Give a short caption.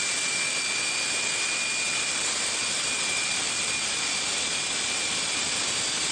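Fully automatic two-layer PE bubble wrap making machine running, a steady mechanical noise with a thin high whine.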